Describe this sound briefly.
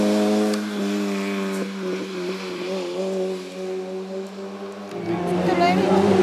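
Peugeot 106 Rally's four-cylinder engine driven hard up a hill-climb course, its pitch climbing under full throttle and dropping sharply at each gear change or lift for a corner.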